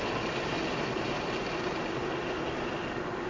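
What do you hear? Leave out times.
Car driving along a highway: steady road and engine noise.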